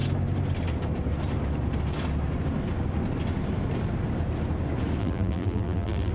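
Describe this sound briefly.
The Cummins ISC inline-six diesel of a 2002 Blue Bird CS transit bus running under way, heard from inside the cabin: a steady low engine drone whose pitch changes a few times, with frequent rattles and clicks from the bus body.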